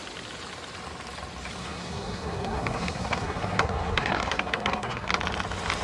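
Boat motor running with a steady low engine hum that grows louder about two seconds in and eases near the end, with scattered sharp clicks over it.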